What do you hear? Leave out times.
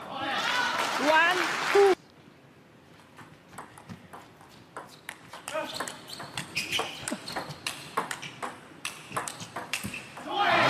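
Table tennis ball clicking off bats and table during rallies, with a short burst of crowd shouting after the first run of hits.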